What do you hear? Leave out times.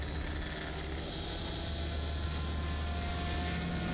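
Align T-Rex 550 electric RC helicopter flying fast passes: a high whine and rotor noise, its pitch sweeping up and down again and again as it comes and goes.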